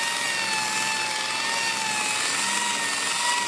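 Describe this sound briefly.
Warrior 7-inch variable-speed rotary polisher with a wool pad, buffing compound into sanded clearcoat. Its motor gives a steady high whine that wavers slightly as the pad is worked over the panel.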